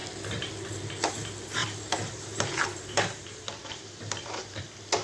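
A metal spoon stirring a pan of frying potatoes and scrambled egg, scraping and knocking against the metal pan about twice a second over a steady sizzle.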